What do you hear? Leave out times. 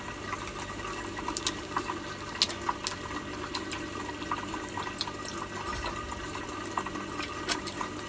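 Crab shell being cracked and picked apart by hand and the meat eaten: irregular sharp clicks and crackles. Under them runs a steady trickle of water from an aquarium filter.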